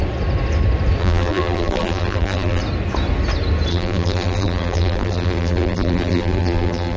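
A tennis ball struck once by a racket about one and a half seconds in, a single sharp crack. Under it runs a steady low rumble, and a small bird repeats a short high chirp about twice a second.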